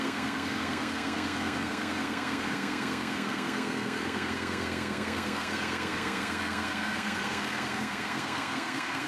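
2002 Suzuki GSX-R1000's inline-four engine idling steadily through an aftermarket slip-on exhaust.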